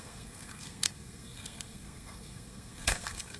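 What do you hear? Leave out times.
Small plastic clicks and knocks from a toy fire truck's ladder and parts being handled and fitted together.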